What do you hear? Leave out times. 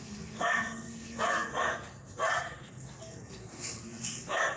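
A small dog barking: about eight short, sharp barks at irregular intervals, some close together in pairs.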